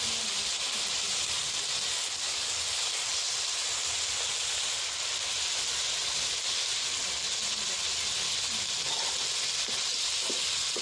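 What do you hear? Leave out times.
Eel pieces frying in hot oil in a metal wok, with a steady sizzle.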